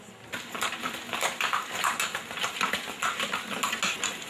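Horse-drawn cart going by: hooves and the cart clattering in a quick, irregular run of knocks and rattles that starts about half a second in.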